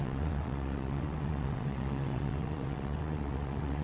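Steady low hum of ship machinery, a few fixed low tones under an even rushing noise.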